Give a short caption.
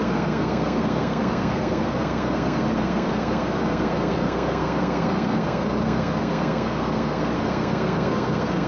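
Small portable gas generator (Sportsman 1000 watt) running steadily with a low engine hum.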